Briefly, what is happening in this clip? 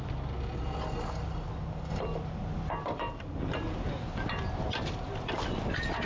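Heavy diesel truck engine idling steadily, with scattered sharp metal clinks and clanks of chains and rigging being handled.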